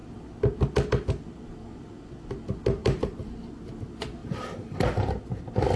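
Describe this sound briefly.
A fork poking holes all over a baked sponge cake, its tines clicking and knocking irregularly against the baking dish, in short clusters of taps with pauses between.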